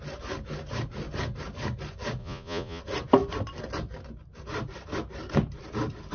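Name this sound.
hand saw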